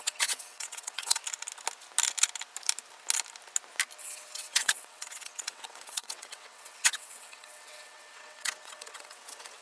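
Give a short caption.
Irregular metallic clicks, clinks and rattles of hand tools and stiff copper wires being worked inside a metal electrical sub panel, as bare ground wires are moved off the neutral bus onto a separate ground bar.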